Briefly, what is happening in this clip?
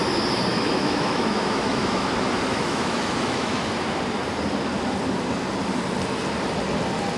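Steady city traffic and street noise around a tram stop.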